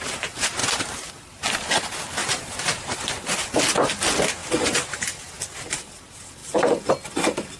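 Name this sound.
cordless drill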